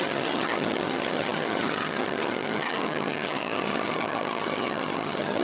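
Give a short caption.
The Smethwick Engine, a Boulton & Watt steam beam engine, running on steam: a steady noise with a few sharp clanks.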